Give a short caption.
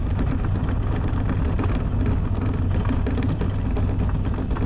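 A sailing yacht's inboard diesel engine idling with a steady low chug.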